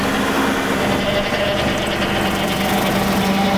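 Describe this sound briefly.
John Deere 4052 compact tractor's diesel engine running steadily under load while it drives a Woods 7-foot rotary cutter off the PTO through tall grass.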